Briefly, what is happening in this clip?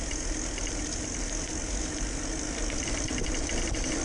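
BMX bike coasting downhill on pavement: tyre rumble and wind buffeting the microphone.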